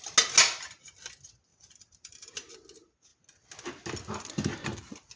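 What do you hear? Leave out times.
Sheet-metal clinks and rattles as a small hand-formed patch panel is handled at a bench vise and taken out of it.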